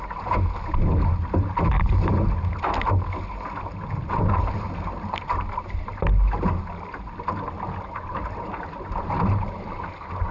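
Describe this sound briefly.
Canoe being paddled hard through wind-driven chop.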